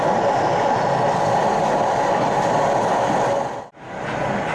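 Model railway locomotives running on the layout's track: a steady whir of motors and gears with the wheels running on the rails. It cuts out abruptly about four seconds in and comes back slightly quieter.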